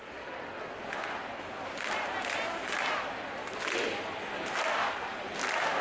11 setembre 2021 in inde independencia 1